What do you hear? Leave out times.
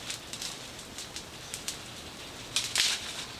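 Fire burning through the dry fronds and fibre wrapped around a palm trunk.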